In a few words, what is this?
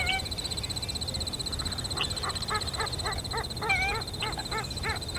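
duck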